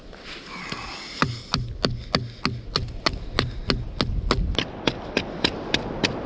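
A large knife chipping at the face of a split log of soft, dry wood, flattening it for a friction fire. Sharp, regular strokes, about three a second, start about a second in.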